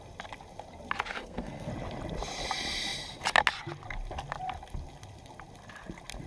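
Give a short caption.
Underwater sound around a diver.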